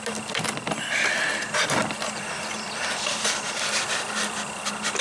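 A few sharp knocks and clicks from handling a plastic coffee canister and a marker on a plastic work surface, the loudest about one and a half seconds in, over a low steady background.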